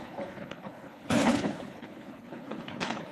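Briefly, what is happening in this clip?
Fireworks display.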